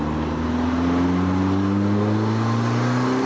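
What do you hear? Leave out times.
Turbocharged Volkswagen Jetta engine pulling hard through the gears.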